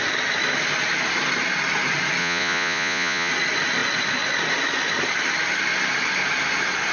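Bosch MCM 3200W food processor running steadily, its motor spinning the fine shredding disc as carrots are pushed down the feed tube and cut into thin strips. Near the end the motor's pitch starts to drop as it is switched off and winds down.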